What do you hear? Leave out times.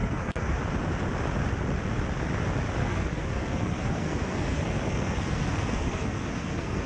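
A car driving steadily along a country road: an even rush of wind on the microphone mixed with tyre and road noise, with no distinct engine note standing out.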